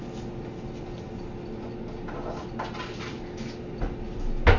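Kitchen handling sounds as a small cup is taken down from a cupboard shelf: a few soft clicks and knocks, with one sharp knock near the end. A steady low hum runs underneath.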